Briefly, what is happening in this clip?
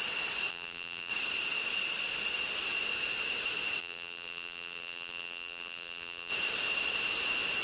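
Twin turbofan engines of an F-15 Eagle fighter jet running at low power on the ground, a steady high-pitched whine made of several tones.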